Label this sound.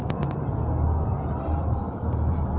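mall ambience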